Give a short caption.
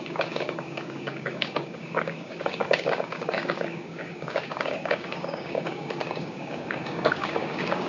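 Wet squelching of a water-soaked bar of soap being squeezed and kneaded by hand in thick lather, full of small crackles.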